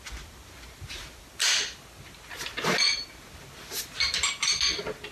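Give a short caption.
Scattered knocks and clatter of a person moving about and sitting down on a black exercise step.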